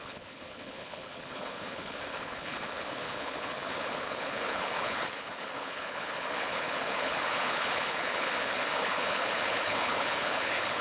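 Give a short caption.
Fireworks from a Diamond Fireworks Silver selection box.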